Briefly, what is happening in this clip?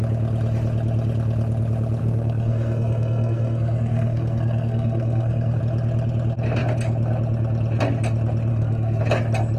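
Massey 50 tractor engine running steadily while its three-point-hitch loader dumps soil.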